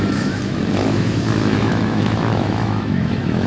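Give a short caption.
Dirt bike engines revving on an enduro course, their pitch rising and falling as the riders work the throttle.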